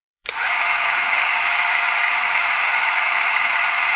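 A steady hiss that starts with a click about half a second in and then holds level.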